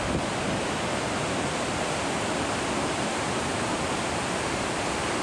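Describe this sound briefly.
Waterfall and rocky cascades rushing steadily: a constant, dense noise of falling water.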